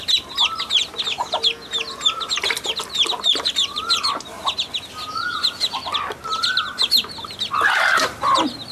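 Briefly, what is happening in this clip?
Young chicks and Muscovy ducklings peeping rapidly and without pause, with a mother hen clucking now and then.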